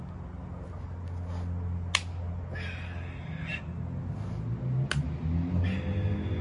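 Two sharp snaps about three seconds apart, over a steady low rumble, with bird-like chirping after each snap.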